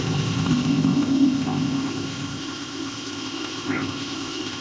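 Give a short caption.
Langmuir Systems MR-1 CNC mill cutting a metal part under flood coolant: the spindle and cutter run steadily with the spray of coolant.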